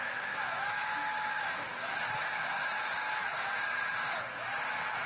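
Corded electric power tool running continuously against a corrugated steel roof panel, a loud hiss over a motor whine whose pitch sags a few times as the tool takes load.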